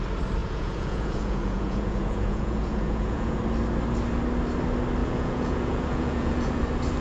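Toyota Hilux pickup driving on a gravel track: a steady engine hum whose note rises slowly, under constant tyre and road noise.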